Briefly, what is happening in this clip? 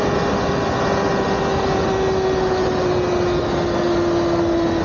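Sportbike engine at highway speed, heard from the rider's seat over wind and road noise.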